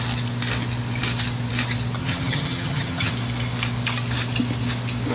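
Chewing of fried alligator and other fried food: scattered small crunchy, wet mouth clicks over a steady low hum.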